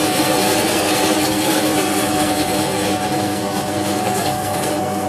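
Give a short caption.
Scheppach DP19 Vario drill press running at about 630 rpm while a 4 mm twist drill cuts through 5 mm steel, a steady motor hum with a hissing cutting noise.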